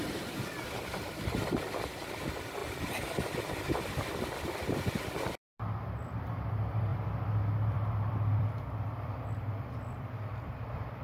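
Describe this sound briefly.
Car cabin road noise while driving, with a few sharp knocks.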